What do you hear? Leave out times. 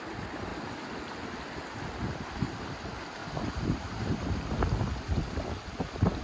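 Shallow rocky mountain stream rushing and splashing over stones, a steady wash of water.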